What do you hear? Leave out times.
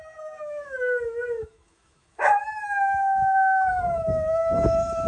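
German shepherd howling with its head raised.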